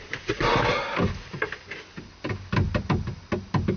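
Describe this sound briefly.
Irregular wooden knocks, clunks and scrapes as plank boards and objects are handled and set down on a wooden plank table.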